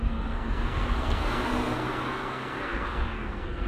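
Fiat Abarth 500 esseesse with its 1.4-litre turbocharged four-cylinder driving past: the engine note and tyre noise swell to a peak about two seconds in, then fade as the car draws away.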